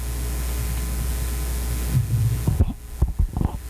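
Steady electrical hum with hiss from the sound system, which cuts out after nearly three seconds, followed by a few soft low thumps.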